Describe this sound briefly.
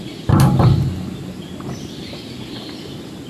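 Forest ambience: short high bird chirps repeating over a steady high insect whine.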